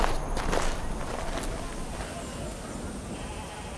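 Footsteps of several people walking on a dirt path, with faint animal bleating in the background. The sound fades steadily and is quiet by about two to three seconds in.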